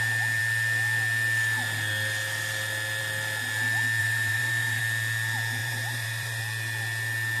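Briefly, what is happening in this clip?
Home-built CNC lathe at work on brass bar.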